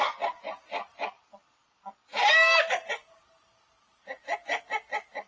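Chickens clucking: a harsh call at the start, a run of short clucks, then a loud pitched squawk about two and a half seconds in, and a quick series of short clucks near the end.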